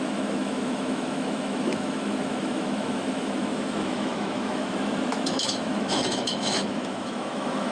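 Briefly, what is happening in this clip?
TIG welding a round seam on a steel tube: the steady buzzing hiss of the arc together with the hum of the welding equipment.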